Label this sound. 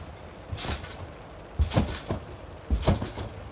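trampoline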